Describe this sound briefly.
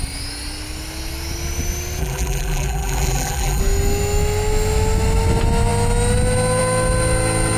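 Align T-Rex 500 electric radio-controlled helicopter spooling up and taking off: the motor and rotor whine climbs steadily in pitch as the head gains speed.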